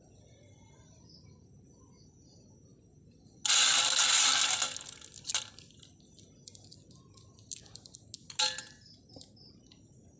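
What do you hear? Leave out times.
Freshwater snail shells being cut with a small knife against a leaf: sharp, irregular cracks and clicks, one at a time.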